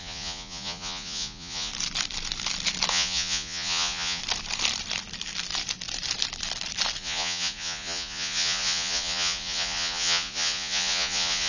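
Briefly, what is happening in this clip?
Small plastic resealable bags crinkling and rustling as they are handled, with a steady run of crackly rustles.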